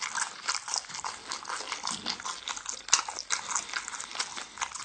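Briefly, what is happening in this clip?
Close-miked chewing of sauce-glazed grilled chicken skewer meat: a steady run of wet smacking and squelching mouth sounds.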